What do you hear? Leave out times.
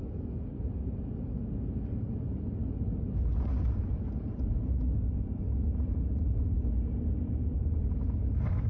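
Cabin noise of a COMAC C919 airliner on final approach.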